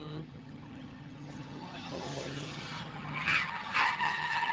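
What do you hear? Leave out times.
Drift cars' engines revving up and down again and again as they slide through the corners, with the hiss and squeal of tyres spinning sideways.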